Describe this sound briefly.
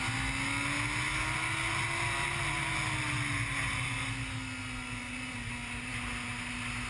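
Honda CBR600 inline-four engine ridden hard on a track, with heavy wind rush on the microphone. The revs climb, drop, hold briefly.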